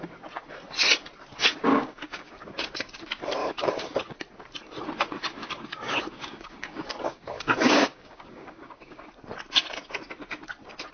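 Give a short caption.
Close-up eating sounds: chewing and wet smacking with many small clicks, broken by several loud, short slurps of noodles.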